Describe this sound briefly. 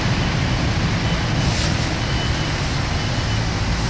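Steady low rumble of a running vehicle.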